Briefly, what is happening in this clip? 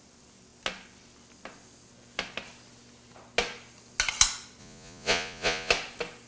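A metal spoon clinking and scraping against a metal mixing bowl and a metal sheet pan as mashed potatoes are scooped and spread on pizza dough: irregular clinks and knocks.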